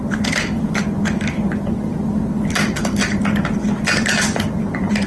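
Hand-twisted black pepper grinder grinding peppercorns: dry, crackly clicking in short irregular spells with brief pauses between twists, over a faint steady low hum.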